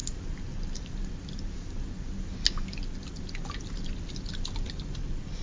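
Bottle of hot sauce being shaken, the thick sauce sloshing inside with faint, irregular small clicks and splashes.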